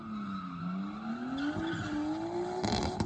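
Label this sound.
car engine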